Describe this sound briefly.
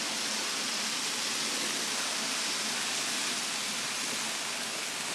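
Minitrix N gauge model trains running on the layout: a steady rushing whir of their small electric motors and metal wheels on the track.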